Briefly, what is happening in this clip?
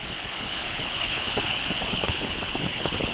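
Wind buffeting the camera microphone over the steady rush of surf breaking on the beach, with an even hiss throughout.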